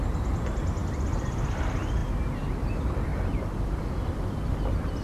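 Outdoor ambience: a steady low rumble with faint bird chirps, and a high, rapid trill lasting about two seconds near the start.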